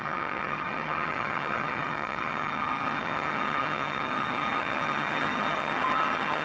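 Electric locomotive-hauled passenger train, a PKP Intercity EU160 Griffin, rolling into the station, its rumble slowly growing louder as it approaches. A short squeal is heard about five and a half seconds in.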